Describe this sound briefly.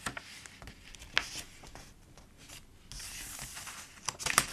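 Stiff, collaged journal pages rustling and crinkling as they are handled and turned.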